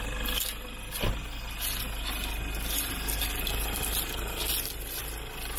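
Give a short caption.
Engines of stopped four-by-four vehicles idling, a steady low rumble.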